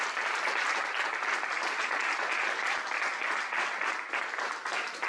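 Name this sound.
audience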